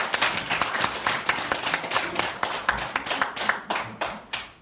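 Audience applauding with hand claps, the clapping thinning out and dying away near the end.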